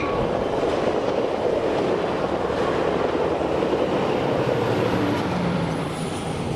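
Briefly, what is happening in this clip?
A Coaster commuter train's bilevel passenger cars rush past close by.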